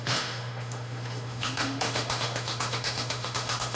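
A deck of tarot cards being shuffled by hand. A single sharp snap comes just after the start, then from about one and a half seconds in, a quick run of light card clicks.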